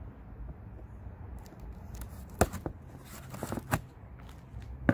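Scissors cutting through packing tape along a cardboard box, with crackling of tape and cardboard and sharp snips and clicks. The clicks come singly about two seconds in, in a quick cluster a second later, and as two loud ones close together near the end.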